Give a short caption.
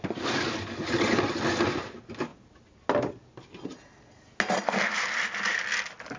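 Dry beans poured from a storage bin into a stainless steel Instant Pot insert, rattling against the metal in three long pours with short pauses between.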